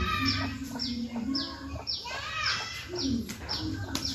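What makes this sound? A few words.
bird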